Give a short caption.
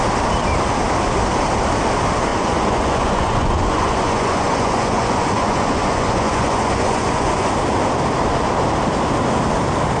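Whitewater of a mountain river rushing through a rocky rapid, a steady, dense rush of water.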